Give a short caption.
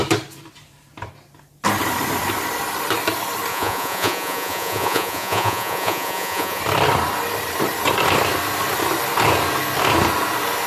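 A few light knocks.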